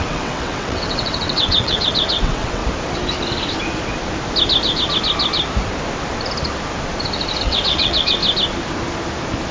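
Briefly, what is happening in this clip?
Male Oriental Greenfinch singing.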